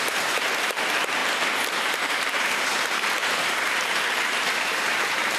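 Steady applause from a small seated audience, many hands clapping at once.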